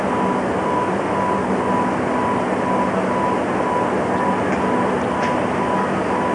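Steady machinery drone with a constant low hum, from the docked railway ferry's machinery, with a couple of faint clicks about four and a half and five and a half seconds in.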